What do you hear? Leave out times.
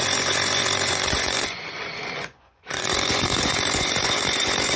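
Cordless rotary hammer drilling into brick with a masonry bit, running steadily in hammer mode.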